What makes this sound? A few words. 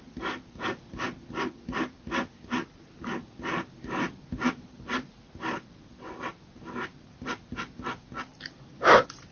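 craft blade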